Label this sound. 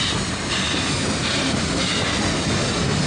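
steam train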